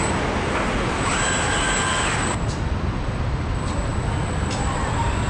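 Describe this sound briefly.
Car body-shop assembly line: a steady machine rumble.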